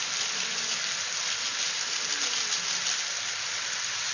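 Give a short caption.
Chicken and potato filling sizzling in oil in a frying pan, a steady frying hiss.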